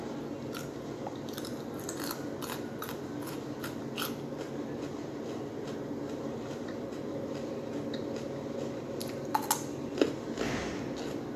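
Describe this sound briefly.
Crunching and chewing of raw carrot sticks, with short, crisp crunches scattered throughout, over a steady low hum.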